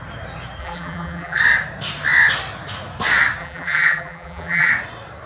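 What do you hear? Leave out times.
Crow cawing repeatedly.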